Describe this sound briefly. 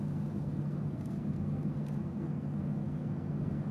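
Steady low drone of an Airbus A319's engines and cabin air heard from inside the cabin while the airliner taxis, holding an even level throughout, with a couple of faint clicks.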